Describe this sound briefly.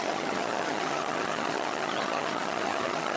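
A creek's water rushing steadily.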